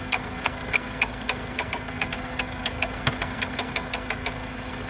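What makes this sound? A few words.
EGR valve tapping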